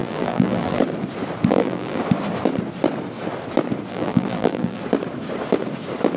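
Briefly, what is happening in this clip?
Consumer fireworks battery (F2 cake) firing.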